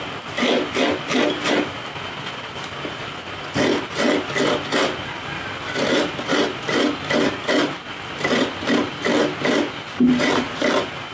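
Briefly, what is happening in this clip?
Fresh coconut being grated by hand.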